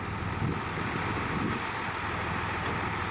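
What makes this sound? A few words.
truck engine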